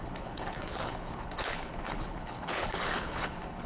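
Sheets of paper rustling as they are handled and sorted, with a sharp crinkle about one and a half seconds in and a longer rustle near three seconds.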